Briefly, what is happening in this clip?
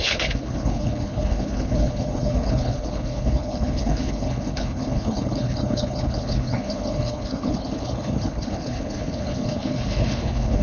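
Insects trilling steadily with a thin, high tone, over a low background rumble.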